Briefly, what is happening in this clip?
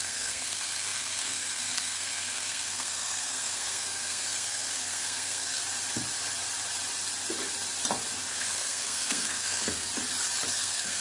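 Mushrooms sizzling as they fry in a nonstick pan.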